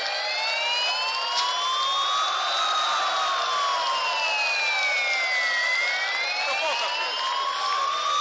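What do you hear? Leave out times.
Wailing siren.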